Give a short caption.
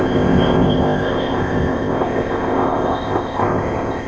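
The electric motor and folding propeller of an RC motor glider running at full power after a hand launch.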